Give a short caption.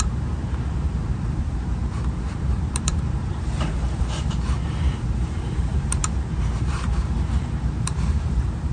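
Computer mouse clicking.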